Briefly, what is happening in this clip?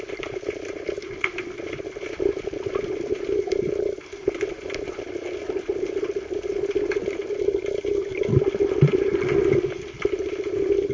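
Water noise picked up by a camera held underwater.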